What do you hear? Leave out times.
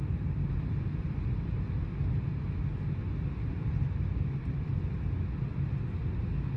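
Airliner cabin noise heard from a passenger seat: a steady low rumble of engines and airflow that does not let up, during descent toward the destination.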